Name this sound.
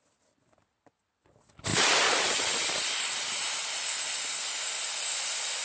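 ether ignition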